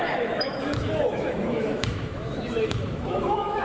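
Basketball bounced three times on a hardwood gym floor, about a second apart: a player dribbling at the free-throw line before the shot. Voices chatter in the gym underneath.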